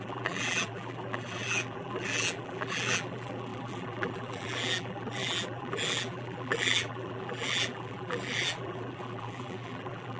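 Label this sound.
wood scraper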